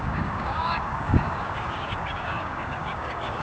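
A cricket bat strikes the ball with a single sharp crack just after the start. Short, distant shouted calls follow as the batsmen set off for a run, with one dull thump near the middle.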